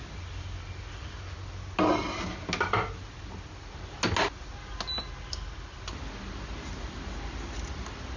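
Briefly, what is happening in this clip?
Rice poured from a cup into a rice cooker's inner pot.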